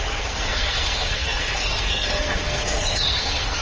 Thielenbruch, Köln, Deutschland - Kemperbach, forest ambience
Köln Thielenbruch forest, on a wooden bridge over creek Kemperbach, forest ambience in early spring
(Sony PCM D50, DPA4060)
21 March 2019, 17:05